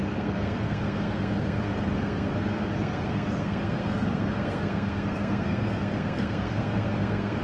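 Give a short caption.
Menumaster Commercial microwave oven running mid-cycle: a steady low hum over an even rushing noise.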